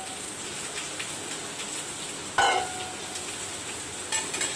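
Onions and mashed potato frying in oil in a steel pan, a steady sizzle. A loud metal clank about two and a half seconds in, and a few light clinks of the ladle stirring near the end.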